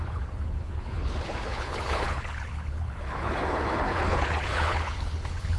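Small waves lapping and washing up a sandy shore in soft swells a couple of seconds apart, over a steady low rumble.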